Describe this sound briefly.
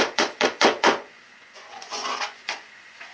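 Plastic measuring cup scooping granulated sugar from a paper bag and tipping it into a plastic bucket.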